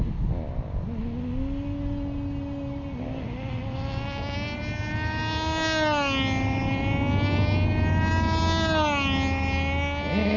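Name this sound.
model aircraft engine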